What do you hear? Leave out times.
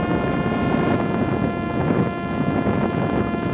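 Parrot Disco drone's electric motor and pusher propeller whining at a steady pitch in flight, heard onboard with wind rushing over the microphone.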